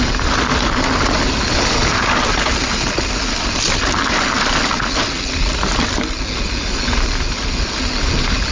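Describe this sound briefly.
Wind rumbling over an action camera's microphone as a mountain bike rolls fast down a loose dirt and gravel singletrack, with tyre crunch and rattles and clicks from the bike over rough ground.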